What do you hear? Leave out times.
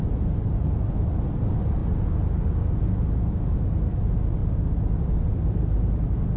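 Scania R450 truck's 13-litre six-cylinder diesel running steadily while driving, with road noise.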